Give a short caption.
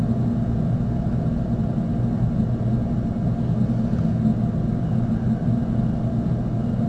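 A steady low background hum.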